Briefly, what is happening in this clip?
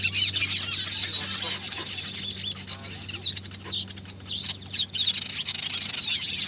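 Weaver birds chattering at their nesting colony in an acacia.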